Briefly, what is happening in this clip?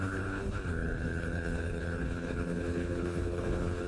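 Yamaha Y16ZR's single-cylinder engine, fitted with a Cardinals Racing ECU and exhaust, running hard under acceleration on a test ride.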